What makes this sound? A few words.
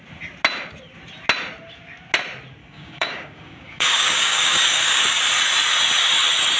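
hammering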